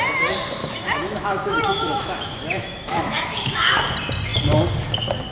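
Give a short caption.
Repeated sharp badminton racket hits on shuttlecocks and footfalls on the court floor during a drill, echoing in a large sports hall, with indistinct voices.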